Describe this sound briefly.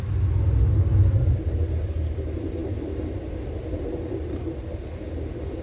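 Deep, steady rumble of an Amtrak Lake Shore Limited passenger train running on the rails.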